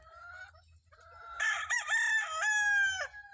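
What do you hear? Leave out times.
Chickens in a pen.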